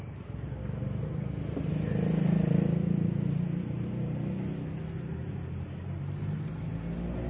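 Road traffic: a vehicle's engine swells to its loudest about three seconds in and fades, and near the end another engine accelerates, its pitch rising.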